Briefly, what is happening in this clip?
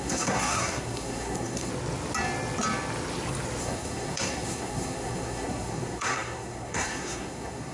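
Doughnuts frying in hot oil with a steady sizzle.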